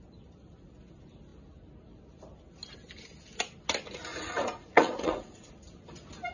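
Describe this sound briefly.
Scattered clicks and clatter from a tape measure and a 2x4 board being handled at a miter saw, the board scraping and knocking as it is slid along the saw table.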